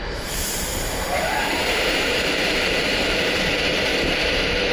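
11-coach Class 390 Pendolino electric train pulling out of the platform, a steady rumble and hiss slowly building as it gathers speed, with a faint whine that rises about a second in and then holds.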